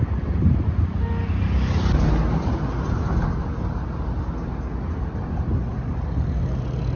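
Road traffic: motor vehicles running past with a steady low rumble, one passing close about one and a half seconds in.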